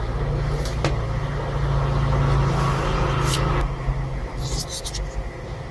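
Small clicks and ticks of a plastic battery holder, circuit board and wires being handled, over a steady low background rumble that eases off about three and a half seconds in.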